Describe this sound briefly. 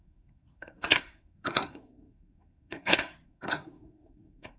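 Painted wooden balls clacking against a wooden scoop, bowl and cups as they are picked up and dropped into the cups one at a time.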